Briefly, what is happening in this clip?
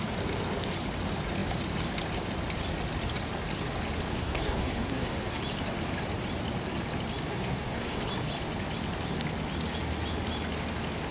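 Steady even outdoor background noise, hissing like running water, with a few sharp isolated clicks and faint short high chirps now and then.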